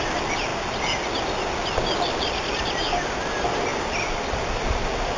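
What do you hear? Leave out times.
Outdoor ambience: small birds chirping and trilling over a steady rush of wind, with wind buffeting the microphone.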